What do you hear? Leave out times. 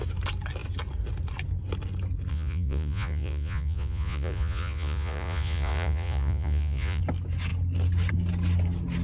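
A person chewing and biting food close to the microphone: crunching with many small wet mouth clicks, over a steady low hum.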